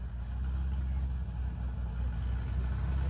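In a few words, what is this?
car engine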